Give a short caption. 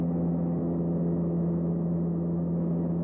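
Steady cabin drone of a Beechcraft King Air 200's twin turboprop engines and propellers in cruise flight: an even hum made of several held tones, with no change in pitch.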